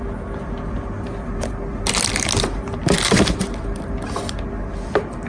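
Plastic wrapping crinkling in two short bursts about a second apart, with a few light clicks over a low steady hum.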